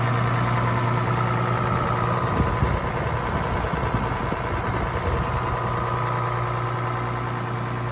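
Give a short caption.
Detroit Diesel two-stroke bus engine running at idle with a steady low drone and a pulsing beat.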